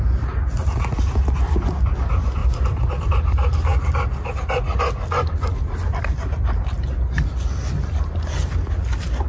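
An animal panting rapidly and rhythmically, close to the microphone.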